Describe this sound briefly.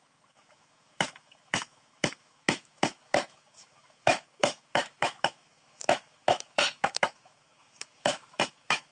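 A curved sickle-like blade chopping garlic on a wooden cutting board.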